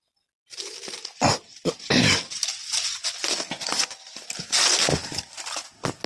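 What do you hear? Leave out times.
Leaves and twigs of a duhat (Java plum) tree rustling and crackling as a branch is pulled down by hand to pick fruit, with several sharp snaps.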